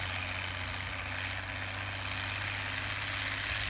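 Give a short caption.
IMT 5136 turbo tractor's diesel engine running steadily while it pulls a disc harrow.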